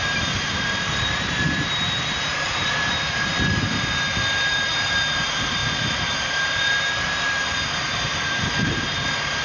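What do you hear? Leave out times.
Porter-Cable biscuit joiner's electric motor running with a steady high whine while it cuts slots in lumber.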